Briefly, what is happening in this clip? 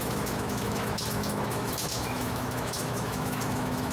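Winter rain falling steadily.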